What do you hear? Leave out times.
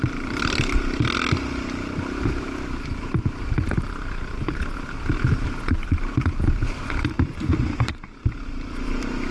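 Dirt bike engine running as the bike rides a rough, rutted trail, with frequent sharp knocks and rattles from the bumps.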